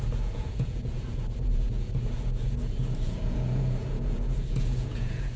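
Steady low rumble of a running motor, with a few faint scratches of a colored pencil on paper.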